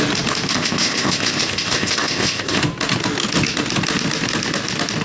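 Manual typewriter being typed on at a fast, steady pace: a dense run of key strikes clacking against the platen.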